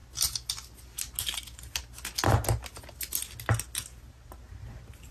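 A scattering of small, sharp clicks and taps from handling metal-barrelled retractable ballpoint pens on a desk, the loudest about two and a half seconds in.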